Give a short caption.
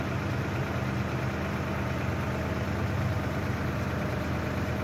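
Silage baler running steadily: a loud, continuous machinery drone with a steady low hum.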